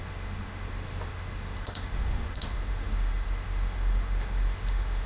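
A few sharp computer mouse clicks over a low steady hum: a quick double click about one and a half seconds in, another just after, then three single clicks near the end.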